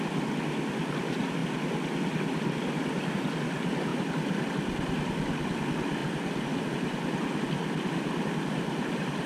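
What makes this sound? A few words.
ambient noise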